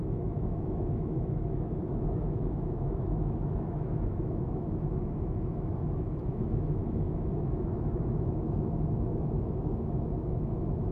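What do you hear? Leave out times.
Steady road and tyre noise heard inside the cabin of a 2023 Tesla Model 3 Performance cruising on the freeway at about 60 to 66 mph: an even low rumble with no engine note.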